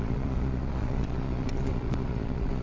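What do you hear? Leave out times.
A motorcycle engine idling steadily close by, with a few light clicks over it.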